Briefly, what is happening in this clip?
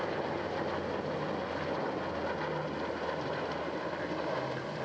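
NH90 twin-turbine military helicopter flying past.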